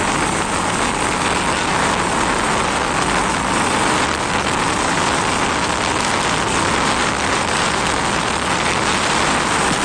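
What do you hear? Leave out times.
Steady rush of wind and road noise from a moving motorcycle, with its engine running underneath.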